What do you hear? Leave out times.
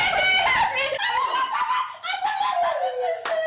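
A woman screaming and wailing in distress, in several high cries, ending in one long falling wail.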